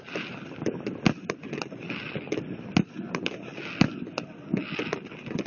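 Fireworks going off in an irregular string of sharp bangs, about two or three a second.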